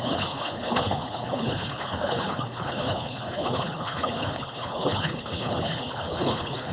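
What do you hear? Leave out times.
Consul CWB12 top-loading washing machine agitating a load of clothes.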